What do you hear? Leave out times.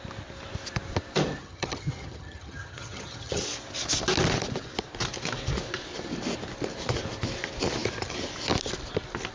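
Handling noise.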